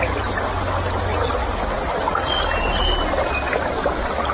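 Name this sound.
water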